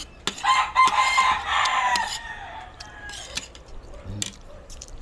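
A rooster crowing once, a long call of about two seconds starting about half a second in, with spoons clicking on plates around it.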